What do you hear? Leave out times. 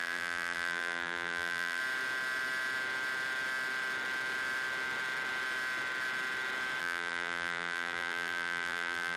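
Ripmax RC Spitfire model's motor and propeller in flight, heard up close from the nose.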